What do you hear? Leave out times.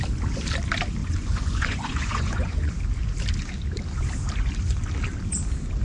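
Double-bladed kayak paddle strokes splashing in calm water as the kayak pulls away.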